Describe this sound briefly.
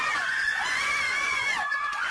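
A woman screaming loudly and without pause, a high shriek that swoops up and down in pitch, with two brief breaks for breath.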